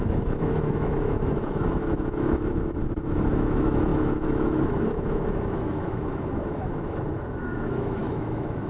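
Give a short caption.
Motorcycle engine running under way as it is ridden, its note rising and falling with throttle and gear changes.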